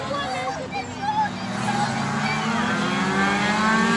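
Race car engines on the circuit, one of them rising steadily in pitch as it accelerates through the second half, growing a little louder, with spectators' voices over it.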